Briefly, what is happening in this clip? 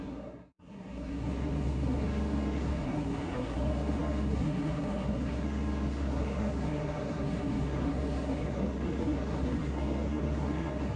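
Steady engine drone of heavy field machinery, a constant hum holding several fixed tones over a rough low rumble.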